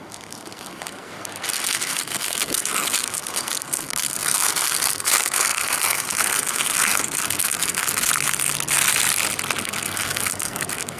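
Plastic wrapper of a pack of crackers crinkling and crackling as it is torn open and handled, starting about one and a half seconds in.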